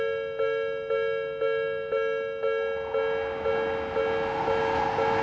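Japanese level-crossing warning bell ringing at about two strikes a second. From about halfway through, a train's running noise grows in under it as the train arrives.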